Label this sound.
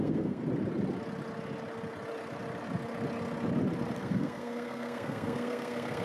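car engine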